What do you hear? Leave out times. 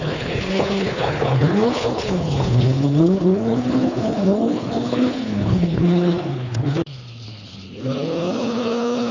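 Rally cars driven flat out on a gravel forest stage, engines revving hard and dropping back through gear changes as they pass. Loose gravel and dirt spray from the tyres. The sound changes abruptly several times as it cuts from one car to the next.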